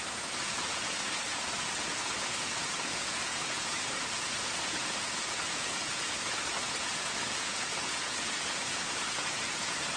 Užpaliai, Lithuania, old watermill
the waterflow under the old watermill